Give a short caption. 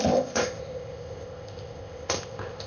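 Kitchenware handled and set down on a granite countertop.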